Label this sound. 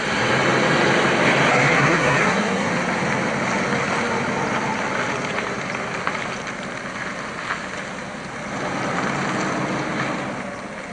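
car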